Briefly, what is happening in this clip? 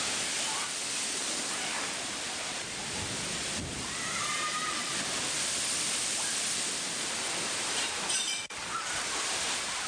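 Tsunami floodwater rushing and surging in a loud, steady roar, with faint voices shouting over it.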